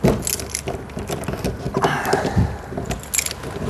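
Keys jangling, with a scatter of small clicks and knocks, as a hand works the key in the lock of a motorhome's exterior storage hatch.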